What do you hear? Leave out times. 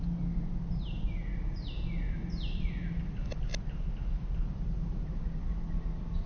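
Outdoor ambience: a steady low rumble under a thin, steady high insect buzz.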